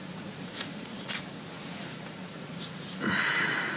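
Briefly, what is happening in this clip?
Plastic binder pocket pages faintly crinkling and rustling as they are turned.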